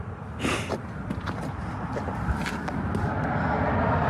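A vehicle approaching on the road, its tyre and road noise growing steadily louder over the second half, over a few light scuffs and clicks of footsteps.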